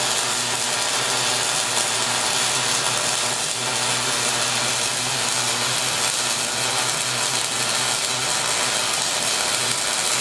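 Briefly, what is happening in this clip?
MIG welder arc on a plow blade.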